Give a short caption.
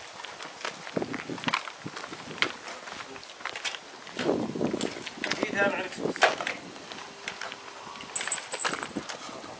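Footsteps and handling noise from a camera carried by someone walking, with indistinct men's voices coming and going.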